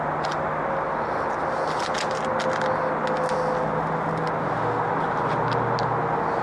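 A steady rushing noise with a low hum under it, and small light clicks and crinkles scattered through it as a small packet is handled by hand.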